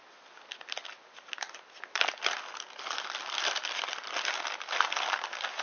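Thin clear plastic bag crinkling as it is opened and a small boxed item is drawn out of it: a few scattered crackles at first, turning into dense, continuous crinkling from about two seconds in.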